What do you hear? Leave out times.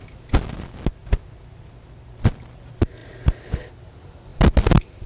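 Metal hand tools clicking and knocking on a Morris Minor engine's valve rocker gear as a spanner and screwdriver set a tappet clearance and tighten the adjuster locknut.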